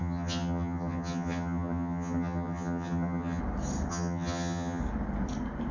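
Room tone: a steady low hum with scattered faint clicks and rustles.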